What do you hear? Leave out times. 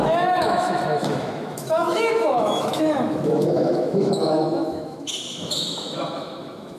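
Hand pelota rallies in a trinquet court: the hard ball smacking off bare hands, the walls and the floor in sharp repeated impacts, with voices calling out between shots.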